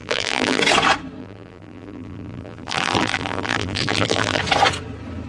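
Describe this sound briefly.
Plastic toys cracking and crunching as a car tyre rolls over them, in a series of separate bursts of snapping and crackling with short pauses between.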